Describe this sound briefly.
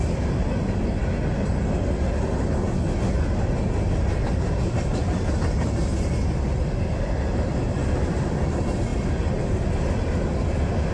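A CSX freight train's open hopper cars rolling past through a road grade crossing: a continuous, loud rumble of steel wheels on rail.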